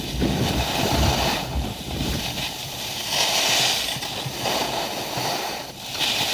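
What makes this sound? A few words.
skis on snow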